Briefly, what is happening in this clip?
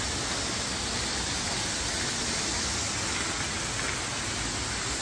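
Steady, even background noise like a hiss, with no distinct event in it.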